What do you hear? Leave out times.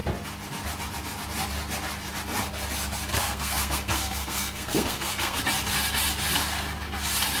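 A brush scrubbing the wooden stock of a musket coated in acidic stripping foam, lifting the old finish down to bare wood.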